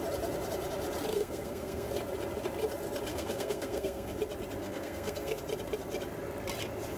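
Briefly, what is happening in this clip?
A metal spatula scrapes and pushes fried rice around an aluminium wok in continuous rasping strokes, over a steady noise underneath.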